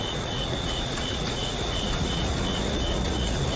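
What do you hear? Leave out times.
Crickets chirping in a steady, evenly pulsed night chorus over a low, even rumbling background noise.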